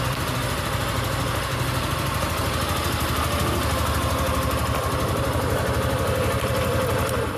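Suzuki Gixxer SF 150's 155cc single-cylinder air-cooled engine idling steadily. Near the end the engine sound dies away and there is one sharp click.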